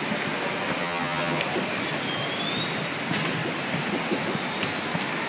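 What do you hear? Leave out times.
Steady, high-pitched insect chorus, a continuous shrill trill.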